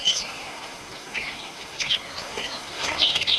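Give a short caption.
Birds calling outdoors.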